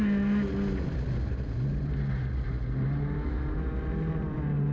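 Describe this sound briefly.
Honda Civic four-cylinder engine heard from inside the cabin on an autocross run, revving hard.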